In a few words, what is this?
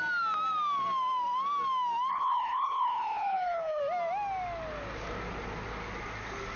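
fire engine siren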